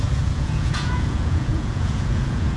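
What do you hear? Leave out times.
Steady low rumble of street traffic, with a few light knocks of a steel cleaver on a wooden chopping board.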